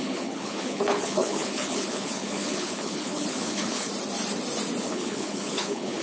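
A whiteboard eraser rubbing across a whiteboard in repeated back-and-forth strokes, wiping off marker writing, with two light knocks about a second in.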